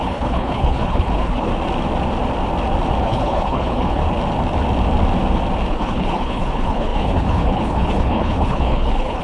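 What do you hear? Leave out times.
Car driving in steady rain: a steady low rumble of road and engine noise with a hiss of rain over it, and a single sharp click late on.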